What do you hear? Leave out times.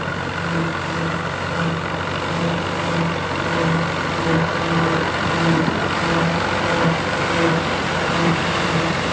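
Vintage tractor engine running steadily with a slow, even throb as it pulls a pull-type combine through wheat, the combine's threshing machinery adding a broad rattling hiss. The sound grows steadily louder as the machine draws nearer.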